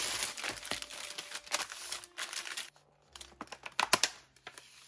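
Plastic grocery packaging crinkling and rustling as bagged produce is set down on a countertop, then a few sharp plastic clicks about four seconds in as a plastic strawberry clamshell is handled.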